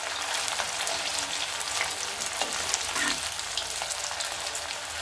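Steady hiss and crackle of spice-coated cauliflower florets deep-frying in hot oil in an iron kadai on turned-down heat, with the florets turned now and then by a metal slotted spoon.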